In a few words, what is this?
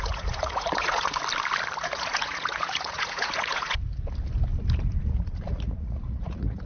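fish splashing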